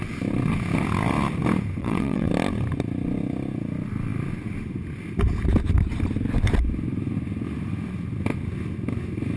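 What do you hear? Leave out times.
Suzuki LT-R450 quad's 450cc single-cylinder four-stroke engine revving up and down as it is ridden hard.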